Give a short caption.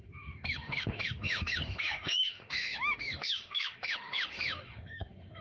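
Indian ringneck parakeets squawking.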